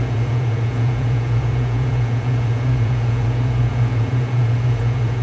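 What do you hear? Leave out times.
A steady low machine hum with an even hiss above it, unchanging throughout.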